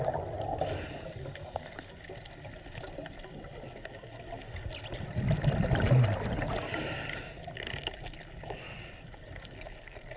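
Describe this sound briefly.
Scuba regulator underwater.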